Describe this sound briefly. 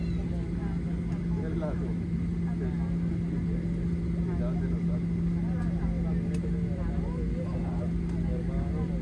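Boeing 737-800 cabin noise: the CFM56 engines give a steady hum with a constant low tone, and indistinct voices of people talk in the cabin over it.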